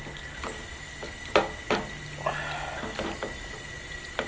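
A utensil stirring thick chili in a stainless steel skillet, with a few sharp knocks against the pan and a short scrape a little past halfway.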